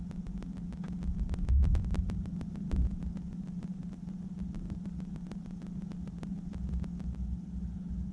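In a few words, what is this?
hum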